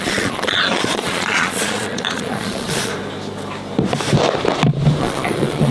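Irregular knocks, scrapes and rustles of close play: a French bulldog puppy scuffling on a rug with a hand, with handling knocks from the phone held close, and a cluster of sharper knocks about four seconds in.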